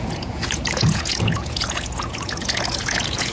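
Water poured from a small plastic cup trickling and splashing into the shallow pond of a plastic toy water table, with many small drips and splashes, a few louder ones about half a second in.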